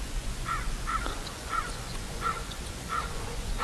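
A bird, crow-like, calling five times in an even series, a little under two calls a second. Near the end comes a short, loud rush of noise.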